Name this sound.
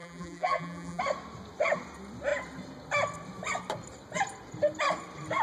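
dog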